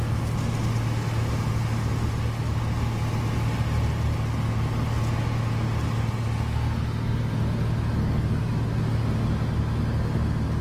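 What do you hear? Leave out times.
Cabin noise of a Piper Dakota in flight: its Lycoming six-cylinder engine and propeller make a steady low drone, with air rushing past the airframe.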